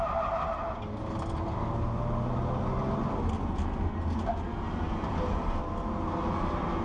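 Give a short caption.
Nissan Skyline drift car's engine revving hard, its pitch climbing and dropping again and again through the slides, heard from inside the cabin.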